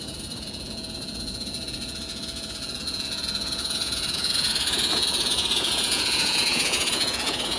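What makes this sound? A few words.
model train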